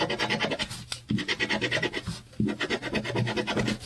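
A coin scraping the coating off a scratch-off lottery ticket in quick back-and-forth strokes, in three short bouts, uncovering the winning numbers.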